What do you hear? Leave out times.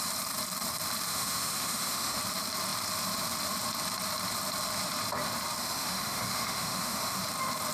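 Prawns, chopped onion stalks and potato sizzling as they fry on high heat in a black wok, stirred with a wooden spatula that knocks against the pan now and then.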